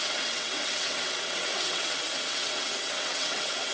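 ČSD class 498.1 'Albatros' three-cylinder express steam locomotive standing in steam, giving off a steady hiss of escaping steam.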